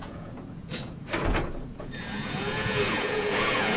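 Cordless drill driving a drywall screw into a wooden floor joist. After a few short knocks, the drill runs loud and steady from about halfway in, its pitch wavering as the screw bites into the wood.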